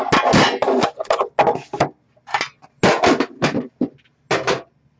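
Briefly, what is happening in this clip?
Hands opening a hockey card box and taking out its cards: irregular rustling, scraping and light knocks of cardboard, packaging and cards being handled, in bunches broken by short pauses.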